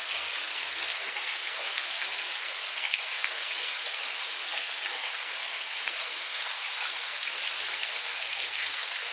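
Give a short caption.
Torrential rain pouring down in a heavy, steady hiss.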